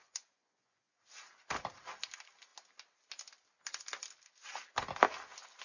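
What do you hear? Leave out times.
Thick white slime being stretched, folded and pressed by hand, giving a crinkly, tearing crackle.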